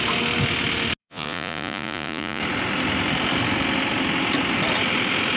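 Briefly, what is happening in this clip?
A steady, engine-like running noise with scattered clicks of gravel being scooped and poured.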